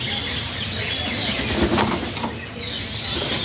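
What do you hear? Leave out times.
Alexandrine parakeets flapping their wings as they fly and shift about.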